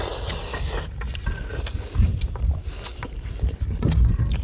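Wind buffeting the microphone in uneven gusts, with close-up eating sounds: chewing and small clicks of hands and food on steel plates.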